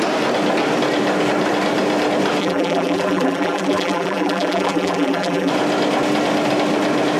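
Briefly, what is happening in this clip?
Power hammer running, its dies striking a red-hot bar in a rapid, steady rhythm to draw it down round.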